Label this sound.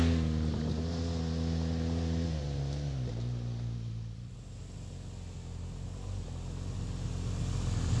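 motorcycle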